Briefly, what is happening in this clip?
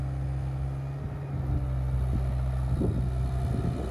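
Cat 289C compact track loader's diesel engine running steadily.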